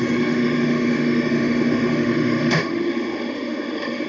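Microwave oven running with a steady hum. A sharp click comes a little under three seconds in, and the deepest part of the hum stops with it.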